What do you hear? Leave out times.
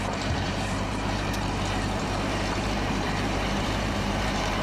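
Diesel engine of a backhoe loader running steadily.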